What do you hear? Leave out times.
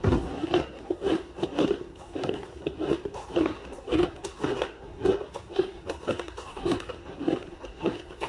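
Ice being bitten and chewed: a fast, continuous run of crisp crunches.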